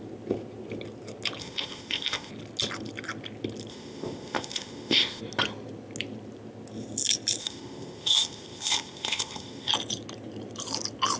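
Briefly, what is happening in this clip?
Close-miked chewing and biting of mango slices.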